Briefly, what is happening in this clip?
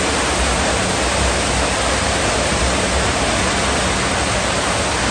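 Water curtain pouring from a wall ledge into an indoor swimming pool: a steady, unbroken rush of falling water.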